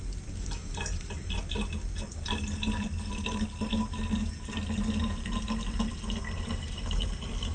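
Green engine coolant pouring from a plastic jug into a car's open expansion tank, gurgling as it fills. It starts about a second in and stops shortly before the end, over a steady low rumble.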